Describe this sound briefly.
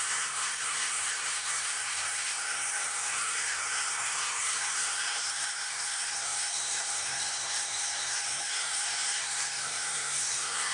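Philips OneBlade electric trimmer-shaver running steadily as it is drawn over the face, shaving stubble: a continuous buzzing hum with a hiss over it.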